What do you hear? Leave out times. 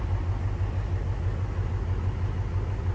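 Iveco TurboTech 256M26 truck's diesel engine idling steadily, with an even low beat.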